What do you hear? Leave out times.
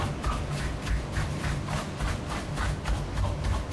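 Bristle dusting brush sweeping quickly back and forth over the dusty plastic knobs of a Peavey RQ2310 mixing console.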